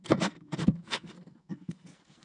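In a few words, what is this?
welder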